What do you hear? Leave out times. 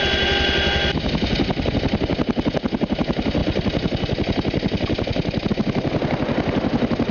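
CH-47 Chinook tandem-rotor helicopter in flight.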